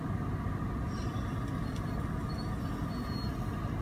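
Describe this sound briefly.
Car idling while stopped in traffic, heard from inside the cabin.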